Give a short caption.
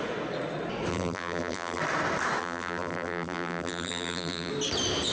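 Table tennis rally: a plastic ball clicking sharply off paddles and the table several times, over a background of voices in the hall.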